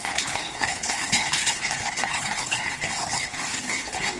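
Cavalry horses' hooves clip-clopping at a walk on stone paving, with many irregular sharp knocks and the metallic clinking of bits and curb chains.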